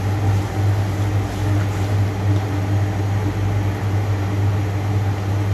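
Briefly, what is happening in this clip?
A steady low machine hum from a motor or fan.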